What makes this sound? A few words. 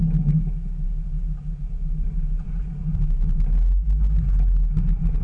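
jeep engine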